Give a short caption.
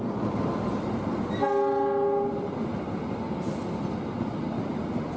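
A passenger train hauled by a diesel locomotive approaches and passes, its rolling and engine noise growing louder.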